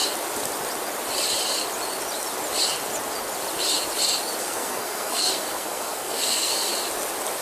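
Steady rush of river water running over rapids, with a small bird giving short, high chirping calls again and again at irregular intervals.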